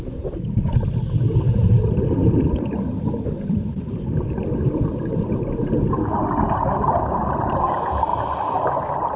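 Underwater sound of a scuba dive picked up by the camera: a steady low rumble with the gurgle of divers' exhaled regulator bubbles, a louder bubbling hiss coming in about six seconds in.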